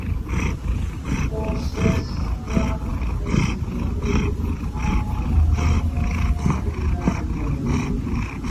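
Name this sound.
cat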